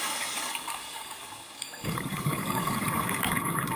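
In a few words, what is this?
scuba bubbles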